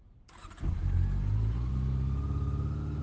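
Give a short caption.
Honda CB400 Super Four's inline-four engine started on the electric starter.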